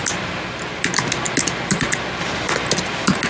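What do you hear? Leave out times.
Typing on a laptop keyboard: scattered single keystrokes and clicks.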